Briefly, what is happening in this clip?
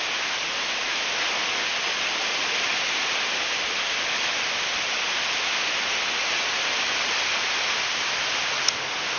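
Flood-swollen creek rushing steadily, its churning brown whitewater making an even hiss of moving water.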